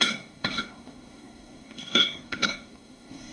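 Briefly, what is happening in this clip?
Metal forks clinking and scraping on a ceramic plate while shredded chicken is lifted off it.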